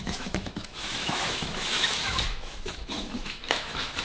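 Cardboard shipping box being opened by hand: flaps pulled back and the inner carton slid out, cardboard scraping and rustling with a few knocks.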